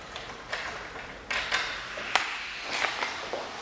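Sounds of someone walking out through a door: a series of sharp clicks and knocks, about seven in four seconds, the loudest around the middle.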